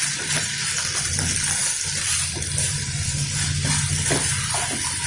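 Thick brinjal and coriander poriyal sizzling in a kadai over the gas flame while a spatula stirs and scrapes it around the pan: a steady hiss with faint, irregular stirring strokes.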